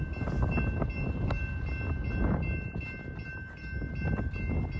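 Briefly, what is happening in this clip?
Railroad crossing warning bell ringing steadily with fast repeated strikes as the flashers run and the gates are down, over heavy wind rumble on the microphone that swells in gusts.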